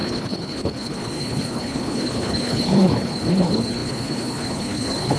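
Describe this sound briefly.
A machine spindle running and a twist drill cutting into steel, with a steady high-pitched whine over the cutting noise. It breaks off abruptly and resumes several times.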